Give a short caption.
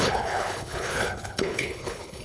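A spoon clinking and scraping in a plastic jar as fermented small fish with roasted rice (pla jom) is stirred, with scattered sharp knocks.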